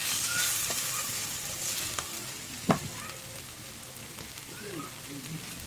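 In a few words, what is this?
frying pan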